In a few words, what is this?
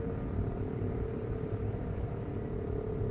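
siren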